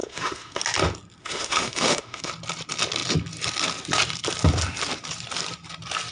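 Clear plastic shrink wrap being torn off a smartphone box and crinkled in the hands, an irregular run of crackles and rips.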